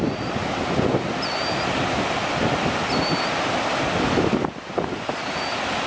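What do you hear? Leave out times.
Ocean surf breaking on rocks and washing over them: a continuous rush of foaming waves.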